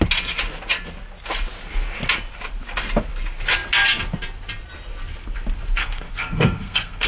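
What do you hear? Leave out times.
Irregular clinking, rattling and knocking of metal hardware and hand tools as installers fit the rear partition and seat area of a patrol car.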